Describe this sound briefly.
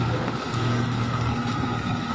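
Steady noise of heavy rain on the windscreen and roof, and of tyres on the wet road, heard inside a moving car over a low, steady engine hum.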